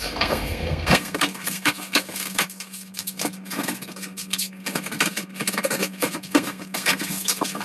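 Large cardboard box being opened by hand: packing tape picked at and pulled off, and the cardboard flaps crackling and rustling. The sound is an irregular run of sharp clicks and crackles that starts about half a second in.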